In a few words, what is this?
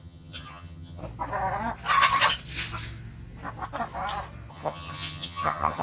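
chicken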